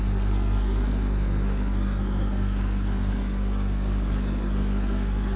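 Boat engine running steadily while the boat is under way, a constant low drone, with a steady rush of water from the wake.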